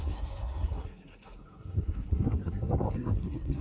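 Water trickling and splashing at a concrete livestock trough, with wind rumbling on the microphone. About two seconds in, a run of irregular splashes and knocks follows.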